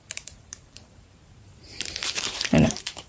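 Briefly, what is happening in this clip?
Small clear plastic bags of round diamond-painting drills crinkling as they are handled and sorted.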